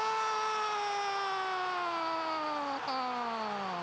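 A football commentator's long, drawn-out goal cry for the equaliser: one held shout that slowly sinks in pitch, with a brief catch about three seconds in.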